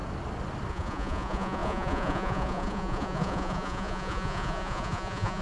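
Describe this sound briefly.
Road traffic on a multi-lane city street: a steady wash of car and engine noise.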